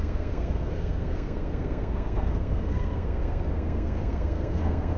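Wind rumbling over the microphone: a steady, low, uneven rumble with nothing else standing out.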